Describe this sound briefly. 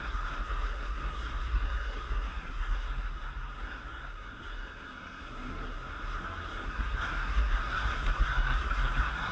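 Piaggio X9 scooter riding through slow city traffic, heard from a camera mounted on the scooter.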